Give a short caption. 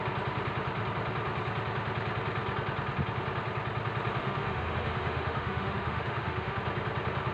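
An engine idling steadily in the background.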